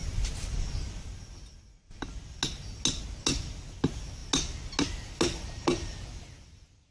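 A jackfruit struck repeatedly: about nine sharp knocks, roughly two a second, dealt to the fruit to make it ripen faster.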